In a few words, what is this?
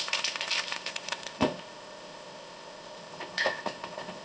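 spray can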